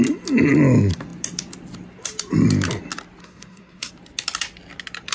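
Fingernails picking and scraping at the security sticker on a plastic DVD case: an irregular run of small sharp clicks and ticks. Two brief bits of voice come about a second and two and a half seconds in.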